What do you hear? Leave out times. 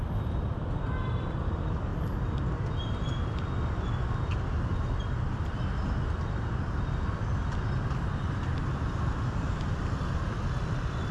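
Steady city street traffic: a continuous rumble of passing vehicles with no single standout event.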